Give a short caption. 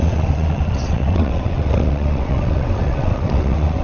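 Harley-Davidson V-twin motorcycle engines running steadily as a large group rides together, the low exhaust beat of the nearby bikes loudest.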